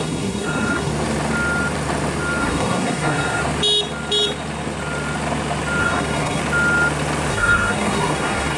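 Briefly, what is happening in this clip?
Volvo EC35C mini excavator's diesel engine running steadily under hydraulic work as the machine travels and swings.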